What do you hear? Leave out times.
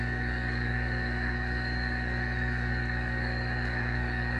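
Steady low electrical hum of the nest camera's audio, with a constant high-pitched insect chorus above it.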